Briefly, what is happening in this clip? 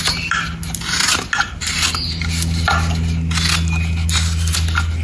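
Small carving knife whittling a hardwood shaft: a series of short, sharp slicing clicks over a low steady hum.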